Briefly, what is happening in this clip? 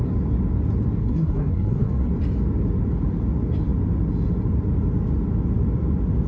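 Steady cabin noise inside a jet airliner on its descent: a continuous rumble of engines and rushing air, heaviest in the low range and even in level throughout.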